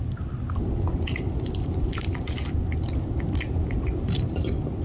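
Close-miked eating of crispy fried food: chewing and biting, with scattered sharp crackles of crunchy batter and wet mouth clicks.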